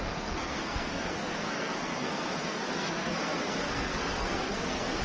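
Whitewater rapids rushing steadily around an inflatable raft: a continuous hiss of fast, churning river water.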